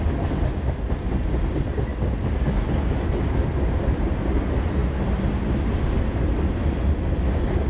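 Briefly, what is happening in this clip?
Freight train of tank cars rolling past at a steady pace: a continuous, even noise of steel wheels running on the rails.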